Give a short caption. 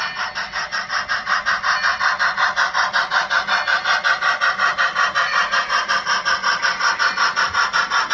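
On30 model steam locomotive and its string of hopper cars running on the layout track.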